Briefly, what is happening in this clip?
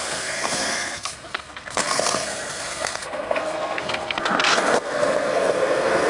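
Skateboard wheels rolling over concrete in a steady rush, broken by several sharp clacks of the board.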